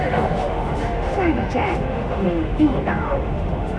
Sinsing, Kaohsiung - Take the MRT
苓雅區 (Lingya), 高雄市 (Kaohsiung City), 中華民國, 1 February 2012, 12:20